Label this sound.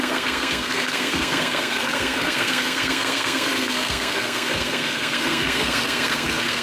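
food processor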